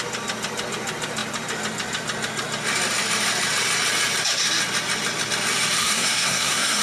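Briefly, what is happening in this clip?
Vertical bandsaw running and cutting through the metal tubing of a robot chassis.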